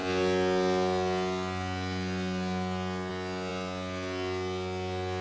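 San Jose Sharks arena goal horn sounding one long, steady, deep blast that starts a moment in.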